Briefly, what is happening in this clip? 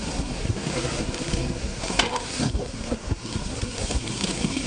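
China Motor e-moving electric scooter with a Jordan V200 power system riding along, its electric drive giving a whine that rises in pitch several times as it speeds up, over steady wind and road noise.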